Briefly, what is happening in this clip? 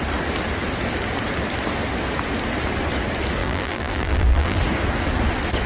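Steady rain falling, a continuous hiss with scattered sharp drip ticks.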